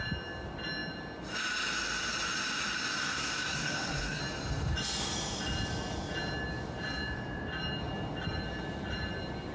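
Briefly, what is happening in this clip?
Amtrak Amfleet passenger coaches rolling along the platform.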